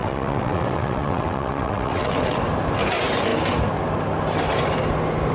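A metal baking tray clattering and scraping onto a wire oven rack, three short clanks about two, three and four and a half seconds in, the middle one loudest, over a steady whirring hum.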